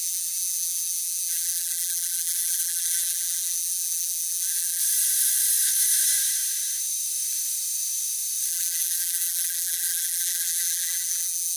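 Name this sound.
metal lathe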